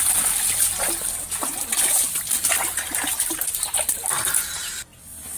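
A hooked snakehead fish thrashing and splashing at the surface of a small pond as it is reeled in and lifted from the water, with irregular sharp slaps and splashes. The splashing stops abruptly about four and a half seconds in.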